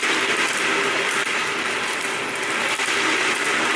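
Steady whirring rush from a hand-spun lazy Susan turning a wire-mesh cylinder around a beaker of burning hexanes, the flame swirling into a fire tornado, with faint clicks throughout.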